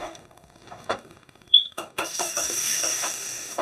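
A sharp clink of metal against a drinking glass, then about a second and a half of steady hissing sizzle as a hot gold tube is quenched in the glass of water.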